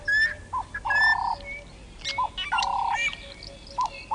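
Wild birds chirping. Among them is a buzzy call of about half a second, each time led in by a short hooked note, repeated about every second and a half.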